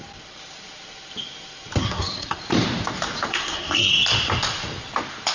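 A table tennis rally: the celluloid ball clicking off the bats and the table in a quick run of sharp hits, starting a little over one and a half seconds in after a quiet pause for the serve. Short squeaks of shoes on the court floor come between the hits.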